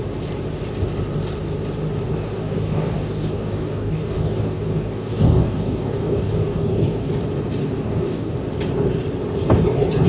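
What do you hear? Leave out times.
Mitsubishi Delica D:5 heard from inside the cabin while driving on a wet road: a steady low rumble of engine and tyres.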